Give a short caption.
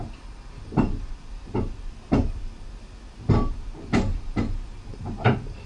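A series of about eight irregular knocks and clunks over a steady low rumble.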